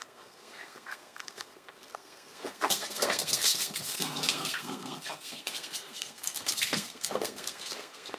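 Small dogs playing, with scuffling, pattering and dog noises, getting louder about two seconds in.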